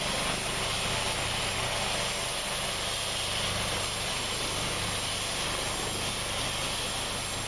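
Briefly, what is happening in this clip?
AgustaWestland AW139 twin-turbine helicopter taxiing with its rotors turning: a steady high turbine whine over the rotor noise.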